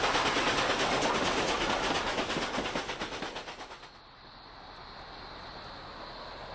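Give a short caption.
NSW C36 class 4-6-0 steam locomotive 3642 working hard up grade, its exhaust beating in a rapid, even rhythm.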